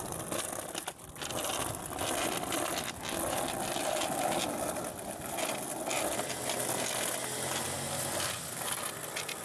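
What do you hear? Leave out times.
Skateboard wheels rolling on rough concrete.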